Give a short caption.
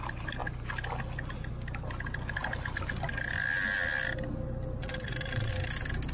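Hooked fish thrashing and splashing at the surface beside a trolling boat, with the boat's motor running steadily underneath.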